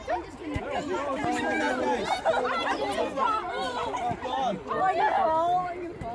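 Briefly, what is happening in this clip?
A group of people chattering at once, several voices overlapping so that no words stand out.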